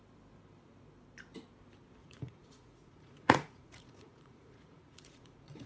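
Person chewing a mouthful of cheeseburger with the mouth open: scattered wet mouth clicks and smacks starting about a second in, with one sharp click a little past halfway much louder than the rest.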